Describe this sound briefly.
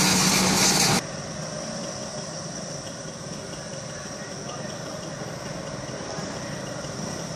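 Loud steady hiss with a low hum underneath from a smoking bus engine being hosed down by firefighters.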